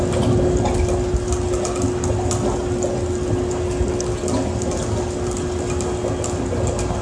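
Water churning and gurgling inside a water-filled acrylic buoyancy-lift column as its float containers move. Light clicks run through it, over a steady hum.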